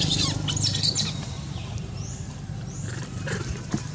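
Baby long-tailed macaque squealing shrilly in the first second or so, then two short rising squeaks about two and three seconds in.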